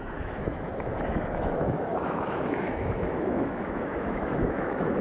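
Steady rush of whitewater as an inflatable boat runs a river rapid, with water splashing against the boat and wind rumbling on the microphone.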